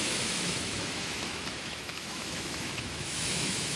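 Sea waves surging and splashing against a concrete sea wall, with wind buffeting the microphone. The surf swells loudest at the start and again about three and a half seconds in.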